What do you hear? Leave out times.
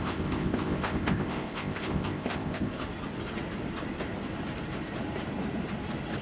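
Steam locomotive hauling a train of passenger coaches out of a station: hissing steam and the clatter of the coaches' wheels over the rails.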